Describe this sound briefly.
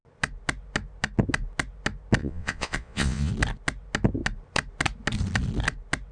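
A deck of playing cards and hands tapped, slapped and flicked against a table to play a quick percussive beat of sharp taps, broken by a few longer hissing sweeps of the cards.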